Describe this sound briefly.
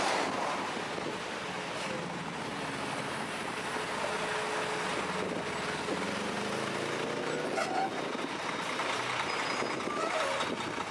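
Slow-moving queue of traffic: diesel bus and coach engines running close by among cars, with short hisses of bus air brakes now and then.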